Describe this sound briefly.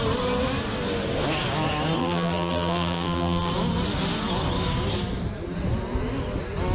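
Several radio-controlled short course trucks racing, their motors whining in overlapping pitches that keep rising and falling as they accelerate and brake.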